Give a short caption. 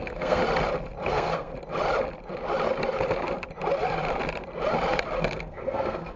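Axial SCX10 II RC crawler's electric motor and gear drivetrain whining steadily under throttle, heard from a camera mounted on the truck.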